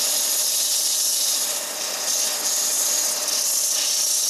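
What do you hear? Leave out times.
100-grit sandpaper pressed against a small wooden yoyo half spinning on a Record Power Coronet Herald wood lathe: a steady rushing hiss over the lathe's motor hum.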